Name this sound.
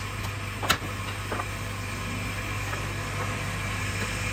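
hammer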